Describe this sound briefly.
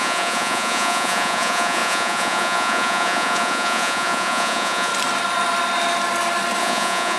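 Electric stainless-steel meat grinder running steadily while it grinds raw meat: a constant motor whine with several fixed tones over a grinding rattle.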